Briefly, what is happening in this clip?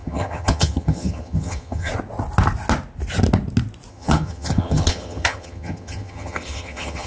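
Plastic shrink-wrap being peeled and torn off a mediabook case by hand: irregular crinkling and crackling with many small sharp clicks.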